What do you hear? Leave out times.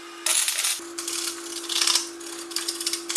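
MIG welder tack-welding steel brackets onto an ATV's front rack.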